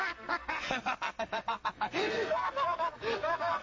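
A man laughing loudly and hard in a rapid run of 'ha-ha' bursts, several a second, without a break.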